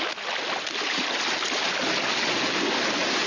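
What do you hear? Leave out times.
Small waves washing in and churning over the sand in shallow surf, growing a little louder, with a few brief sharp sounds.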